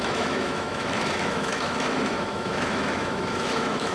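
Benchtop drill press running with a steady motor whine, spinning a Lee case-trimmer cutter against a brass rifle case, brass rubbing on the cutter. The trim isn't going right because the case hasn't been deprimed.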